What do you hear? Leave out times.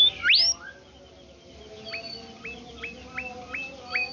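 Bimoli songbird singing.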